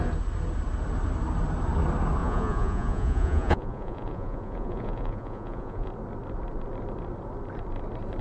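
Road and engine rumble of a moving car heard from inside the cabin through a dashcam microphone. About three and a half seconds in it cuts abruptly to a quieter, steady in-cabin road rumble with faint ticking over it.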